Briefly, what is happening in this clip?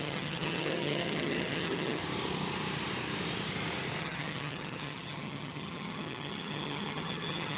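Steady passing traffic of motor scooters and cars, their engines and tyres going by close, with scooter engines rising and falling in pitch as they pass.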